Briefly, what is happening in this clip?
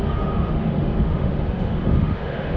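A steady, low engine drone with a faint thin whine above it.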